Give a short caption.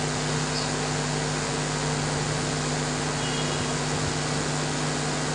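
Steady electrical hum and hiss from the church's sound system.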